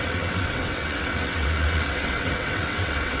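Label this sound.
metal lathe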